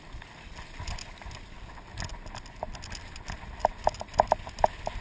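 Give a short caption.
Norco Sasquatch fat bike ridden over a leafy, muddy woodland trail: a steady rolling noise.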